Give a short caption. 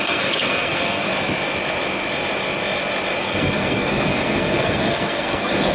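Outdoor unit of a Panasonic 2.5 HP R22 split air conditioner running: a steady hum of the compressor and condenser fan, with a constant high tone. It is being run while it is topped up with refrigerant through the service valve.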